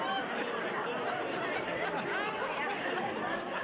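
Many voices talking over one another at once: a steady stream of indistinct chatter with no single voice standing out.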